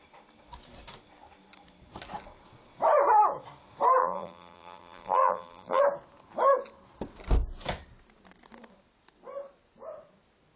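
Jack Russell terrier barking excitedly: a run of six loud barks in quick succession, then two fainter barks near the end. Faint clicks of the window handle being opened come first, and a dull thump with a sharp click falls just after the loud barks.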